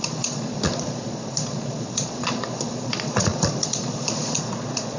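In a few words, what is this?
computer mouse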